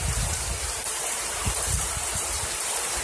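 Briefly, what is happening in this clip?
Heavy rain falling steadily on a street and pavement, an even hiss.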